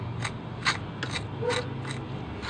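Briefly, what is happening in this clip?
Flathead screwdriver tip scraping caked dirt and grime off a steering rack's metal housing.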